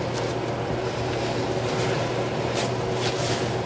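A wet kitchen towel squeezed and worked by rubber-gloved hands in a sink of soapy water: intermittent wet swishes and squelches, over a steady low hum.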